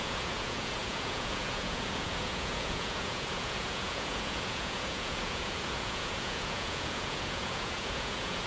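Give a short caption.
Steady rushing of water falling over a small waterfall, an even hiss with no break.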